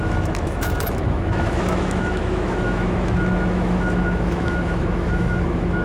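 Machinery warning beeper sounding short beeps about twice a second over a background of engine noise, with a few metallic clinks about half a second in and a steady low engine hum joining about one and a half seconds in, as the crane lowers the concrete reef ring into the water.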